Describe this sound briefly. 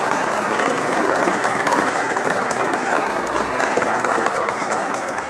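Audience applauding.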